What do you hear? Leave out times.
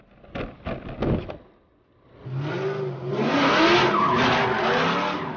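Ford Mustang drift car revving hard while sliding, its engine pitch climbing and falling over loud tyre noise.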